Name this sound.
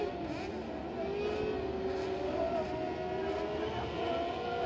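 race car engines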